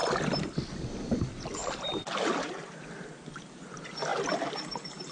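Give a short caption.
Kayak paddle strokes.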